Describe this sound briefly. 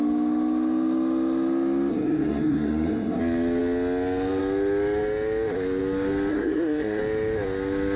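Aprilia sport bike engine heard from on board at full racing pace.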